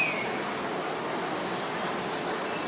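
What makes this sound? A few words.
songbird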